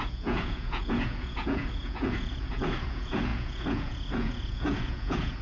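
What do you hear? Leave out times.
Battery-powered toy steam locomotive running along plastic track.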